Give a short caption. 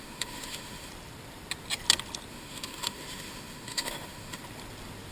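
Small splashes and scattered light clicks and knocks from a fish being landed by hand beside a kayak.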